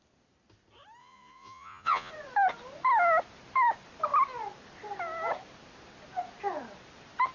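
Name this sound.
kitten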